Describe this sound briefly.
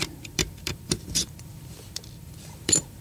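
Scattered light clicks and taps of small tools against the metal parts of a camera body being taken apart.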